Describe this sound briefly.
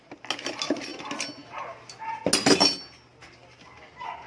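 Metal clinks and knocks of hand tools and transmission gear-shaft parts being handled on a workbench.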